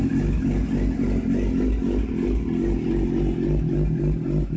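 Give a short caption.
Suzuki GSX-R600 K9's inline-four engine being started.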